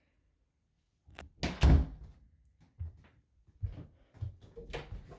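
Interior door shutting with a loud thud about one and a half seconds in, followed by several lighter knocks and clicks.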